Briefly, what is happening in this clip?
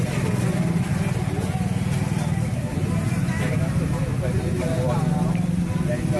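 People talking over the steady low running of a motorcycle engine.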